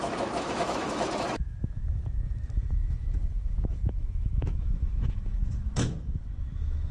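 ZIL-157K truck's straight-six petrol engine running, heard close up in the engine bay, cut off sharply about one and a half seconds in. It gives way to a low rumble with scattered light clicks and one sharp click about six seconds in.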